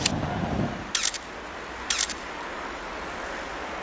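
SLR camera shutter firing in short mechanical clicks, once about a second in and again about two seconds in, over faint steady background noise.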